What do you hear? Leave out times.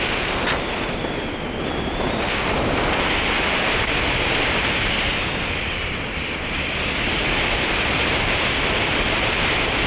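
Wind rushing over the microphone of a camera mounted on an RC model plane in flight.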